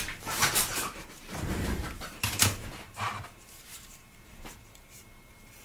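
Rustling, knocks and low thuds of someone settling in front of the camera and handling objects for the first three seconds or so, then quiet room tone.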